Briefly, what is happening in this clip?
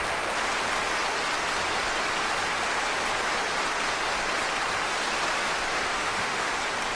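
Concert audience applauding.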